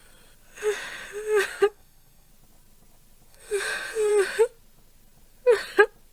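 A person crying quietly: three short bouts of sobbing whimpers, their pitch wavering up and down, separated by pauses.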